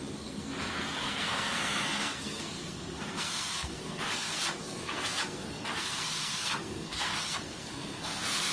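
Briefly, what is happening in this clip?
Miele Blizzard CX1 bagless canister vacuum cleaner running, its hose and upholstery nozzle sucking along a fabric sofa. The rush of air swells and drops several times as the nozzle is pressed onto and lifted off the upholstery, with short knocks and rubs of the tool on the fabric.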